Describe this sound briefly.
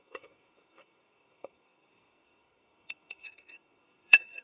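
A slotted metal spatula scraping and clinking against a black frying pan and a porcelain plate as slices of pie are lifted out: scattered light scrapes and short clinks, some of them ringing briefly.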